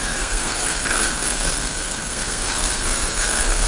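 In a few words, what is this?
kayak paddle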